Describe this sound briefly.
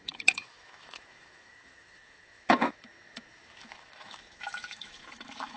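Breakfast being made on a camp tailgate kitchen: scattered clicks and knocks of utensils and gear, a fork clinking in a glass mason jar as eggs are beaten, and liquid pouring.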